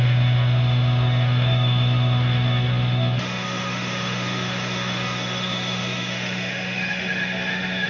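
The engine driving a water tanker's spray pump, running at a steady speed: a low, steady drone with a hiss over it. The sound drops abruptly about three seconds in and shifts again near the end.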